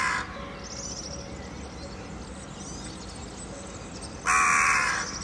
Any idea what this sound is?
Sound effects > Animals
Crow & Morning birds
A crow, very close to me and early morning birds singing. A magpie at the end, quite far. * Field recording.
early, bird, raven, echo, nature